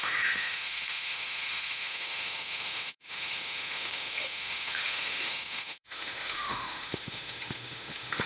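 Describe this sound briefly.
Oil and food sizzling in a steel kadai, with a spoon stirring and clattering against the pan. The sound comes in several short clips that break off abruptly.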